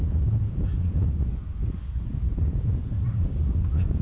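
Wind buffeting the microphone: a loud, low rumble that rises and falls in gusts.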